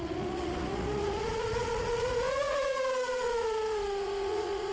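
Racing miniquad's four brushless motors and 5-inch bullnose props whining under throttle changes. The whine starts low, climbs to a higher pitch about two and a half seconds in, then falls back and holds steady.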